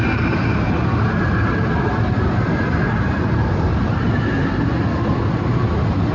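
Steady hubbub of a crowded shopping-mall food court: many people talking at once, mixed into a continuous din.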